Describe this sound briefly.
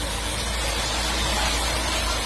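Diesel engine of a DAF XF tractor unit running at low revs as the articulated truck creeps forward, a steady low rumble.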